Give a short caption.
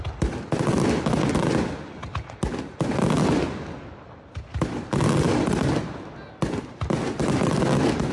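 Daylight aerial fireworks going off in rapid volleys.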